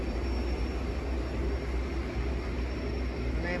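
Suzuki 150 hp outboard motor running steadily with the boat under way at trolling speed, mixed with the rush of the wake and a heavy low rumble.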